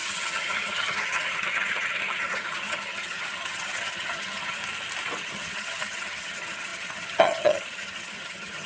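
Honey-lemon sauce sizzling and bubbling hard in hot oil and fried garlic in a frying pan, just after being poured in, slowly dying down. Two short knocks come about three-quarters of the way through.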